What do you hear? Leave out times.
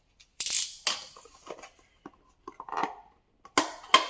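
Small cardboard box being opened by hand.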